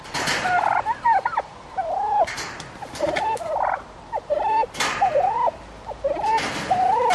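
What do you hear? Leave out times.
Two white domestic turkeys calling back and forth: a long run of short, pitched calls broken by several louder rattling gobbles.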